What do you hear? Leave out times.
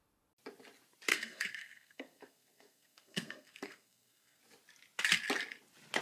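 Plastic pill bottles clattering and rattling as a cat paws them and knocks them over on a wooden dresser top.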